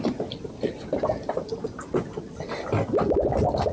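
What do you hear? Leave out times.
Water gurgling and splashing in irregular spurts.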